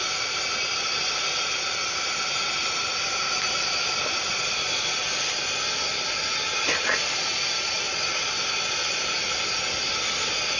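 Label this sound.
pressure lantern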